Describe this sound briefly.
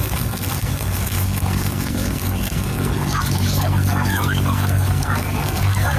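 A crowd of guinea pigs feeding on cabbage leaves.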